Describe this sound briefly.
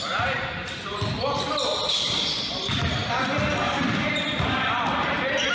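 Basketballs bouncing on a hardwood court in a large gym, with the voices and calls of many players around them.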